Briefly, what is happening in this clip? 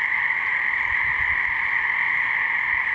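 Dense chorus of many frogs calling together, steady and unbroken throughout.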